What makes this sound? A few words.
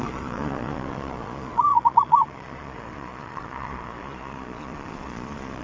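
dove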